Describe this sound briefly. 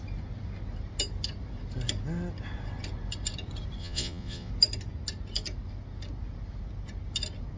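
Steel wrenches clinking and knocking against a bearing puller and against each other as they are swapped and fitted onto the puller's forcing screw: scattered sharp metallic clicks in small clusters, over a steady low hum.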